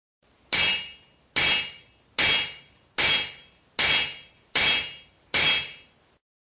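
Seven evenly spaced hammer blows on metal, each ringing and dying away before the next.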